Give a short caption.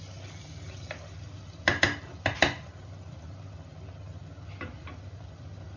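Spatula stirring thick onion-tomato masala with ground spices as it fries in a handi, with a soft sizzle, at the stage of roasting the masala.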